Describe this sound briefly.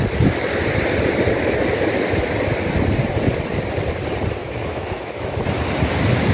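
Small waves breaking and washing up a sandy beach, with wind gusting on the microphone.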